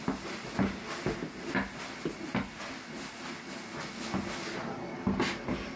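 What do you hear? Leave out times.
Carpet extraction cleaning wand drawn over carpet: a steady suction hiss with frequent sharp knocks and clicks as the metal wand head is pushed and pulled along the skirting board.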